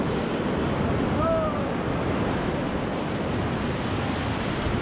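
Whitewater river rapids rushing and churning steadily around an inflatable raft. A short call from a person rises and falls about one and a half seconds in.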